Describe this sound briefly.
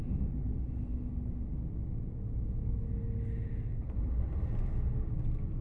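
Passenger train running, a steady low rumble heard from inside the carriage.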